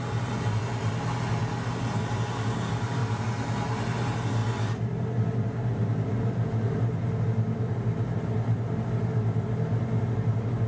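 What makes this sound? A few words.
torch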